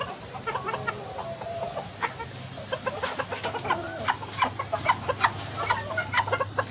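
Golden Sebright bantam chickens clucking in short, scattered calls, with one longer, wavering call about half a second in. The sound cuts off abruptly near the end.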